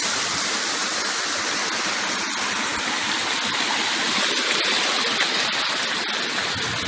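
Steady rush of water from a small waterfall cascading over rocks into a pool and running on down a boulder-strewn mountain stream.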